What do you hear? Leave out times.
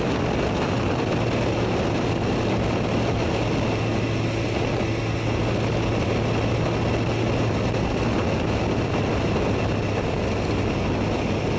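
Suzuki GSX-R 1000 K4's inline-four engine running at road speed under heavy wind rush on the bike-mounted microphone.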